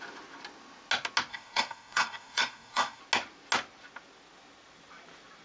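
A fly-tying hair stacker tapped sharply against the bench top about eight times in a steady rhythm, knocking the hair down so its tips line up.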